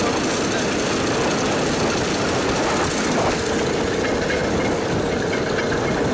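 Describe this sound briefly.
Engine of a DL2 light motor draisine running steadily as the trolley travels along the rails, a loud continuous drone.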